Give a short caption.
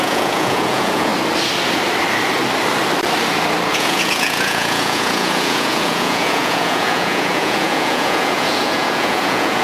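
Several go-karts lapping an indoor track: a steady, dense engine drone that fills the hall, with brief higher squeals now and then, typical of kart tyres sliding through the corners.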